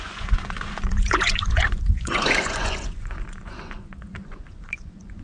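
Shallow lake water sloshing softly around the hands as a bass is lowered into it and let go, strongest in the first half, then dying down.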